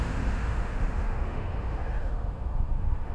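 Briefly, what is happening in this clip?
Road traffic: a vehicle passes by.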